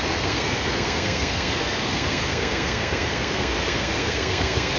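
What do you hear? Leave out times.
Water running steadily over a small spillway between fish-farm tanks: a constant, even rush.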